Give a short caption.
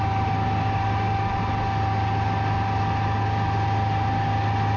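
Fishing boat's engine running steadily under way: a constant low hum with a steady high-pitched whine over it.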